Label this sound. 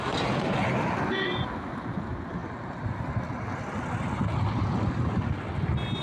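car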